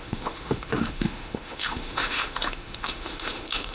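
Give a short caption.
Close-up chewing and wet mouth sounds of someone eating pressure-cooked pork roast with cabbage and potatoes, with many small clicks and smacks.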